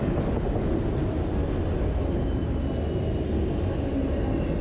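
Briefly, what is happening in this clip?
Freight train of autorack cars rolling past at speed: a steady, loud rumble of wheels on rail, with short high squeals now and then.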